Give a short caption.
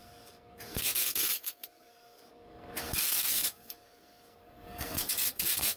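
MIG welder stitch-welding a thin sheet metal patch into a car's trunk floor.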